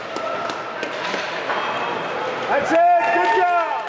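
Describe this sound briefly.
Ice hockey game heard from the stands: a steady crowd murmur with a run of sharp clacks from sticks and puck on the ice and boards.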